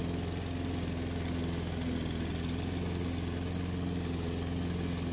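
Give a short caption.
Toro 21321 self-propelled mower's Briggs & Stratton 140cc engine running steadily while the mower cuts through thick, deep, long-uncut grass.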